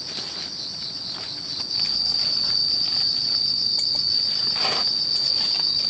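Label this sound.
insect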